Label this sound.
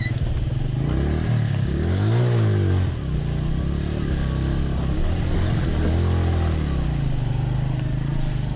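motorcycle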